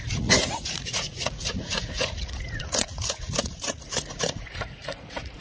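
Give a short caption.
A knife scraping and cutting at freshly caught fish as they are cleaned.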